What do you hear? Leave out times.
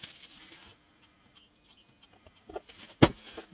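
Small wooden pieces and a glue bottle being handled on a workbench.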